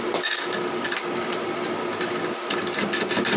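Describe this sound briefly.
Socket ratchet wrench clicking in rapid runs as a bolt is turned to press a new bushing into an aluminium gimbal ring.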